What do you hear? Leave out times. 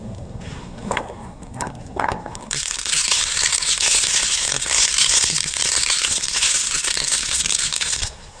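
Campfire cooking: the fire crackles and hisses under a pan, with a few sharp clicks and knocks of cooking gear.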